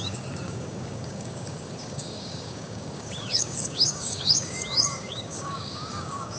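Small birds chirping in quick high bursts, one cluster at the start and another about three and a half seconds in, over steady low background noise; softer, lower call notes run through the second half.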